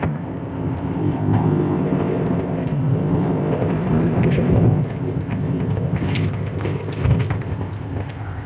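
Pickup truck in four-wheel drive driving through a mud puddle, heard from inside the cab: the engine works harder and the sound gets louder from a second or so in, peaks around the middle, then eases off as the truck comes through.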